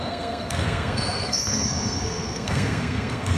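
A basketball bouncing as players dribble on an indoor court, with short high squeaks of sneakers on the floor and the echo of a gym hall.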